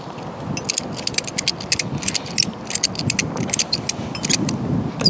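Ratchet tension strap being cranked tight: a quick run of sharp ratchet clicks, about four a second, starting about half a second in.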